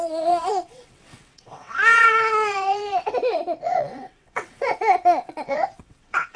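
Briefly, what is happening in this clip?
A baby laughing and babbling: runs of quick, repeated laugh pulses between longer drawn-out vocal sounds that waver up and down in pitch, with brief pauses in between.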